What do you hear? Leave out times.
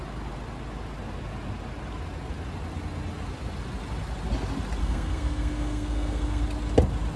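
Renault Master van's 2.3-litre diesel engine idling steadily.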